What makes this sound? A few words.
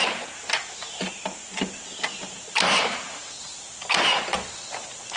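nail gun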